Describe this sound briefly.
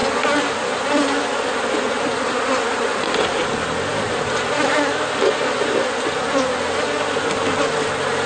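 Honeybees buzzing steadily around an open hive, with a few faint clicks.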